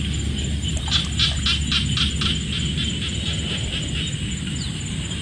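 Insects chirping in a rural field: a steady, evenly pulsed high trill and a chirping chorus, with a quick run of rapid chirps about a second in, over a steady low rumble.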